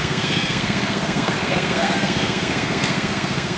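A small engine running steadily at low revs, with a fast, even pulse.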